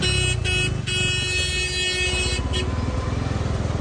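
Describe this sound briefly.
Motorcycle engine running while riding in traffic, its note rising and falling with speed, under road and wind noise.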